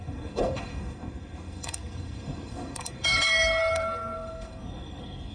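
Train wheels knocking over rail joints in a yard, a few sharp clacks over a low running rumble. About three seconds in comes a single bell-like metallic ring that dies away over a second or so.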